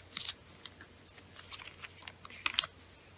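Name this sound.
paper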